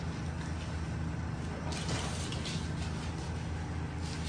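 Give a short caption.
Steady low mechanical hum, with scattered light clicks and taps over it.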